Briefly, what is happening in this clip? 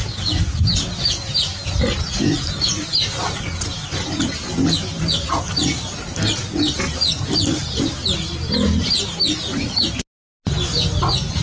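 Farmyard chickens clucking, with many short high chirps repeating throughout.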